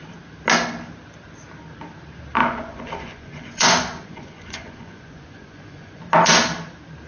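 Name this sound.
magnet balls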